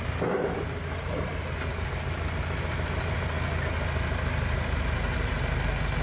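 John Deere tractor engine running steadily at low speed, with a short louder noise about half a second in.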